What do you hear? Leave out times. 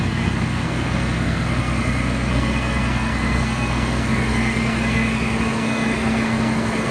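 Fire engines running steadily, a loud continuous engine hum with a steady tone.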